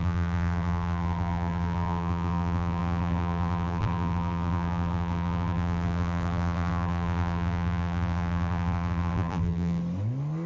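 Porsche Cayman S engine with an Armytrix exhaust (headers, sport cats and titanium cat-back), heard from inside the cabin: a steady low drone at constant revs for about ten seconds, then the note drops and climbs again as the car accelerates hard near the end.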